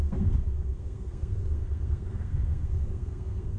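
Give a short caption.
Running noise inside the cabin of a Seibu 001 series Laview limited express train at speed.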